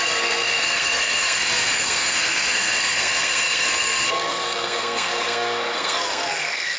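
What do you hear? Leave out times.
Cordless 4-inch angle grinder with an abrasive disc running at a steady whine while grinding the burr off the cut end of a threaded rod.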